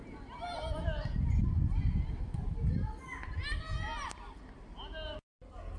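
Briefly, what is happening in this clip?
High-pitched, indistinct shouts and calls from young players and people around the pitch, in short bursts.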